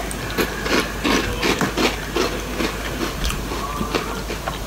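A person biting into and chewing crunchy puffed corn cheese snacks, like Pirate's Booty: faint, irregular crunches.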